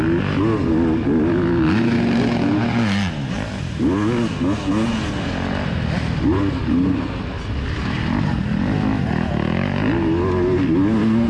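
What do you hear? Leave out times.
Off-road dirt bike engine heard close up from the rider, revving up and falling back over and over as the throttle is worked through a wooded racing trail.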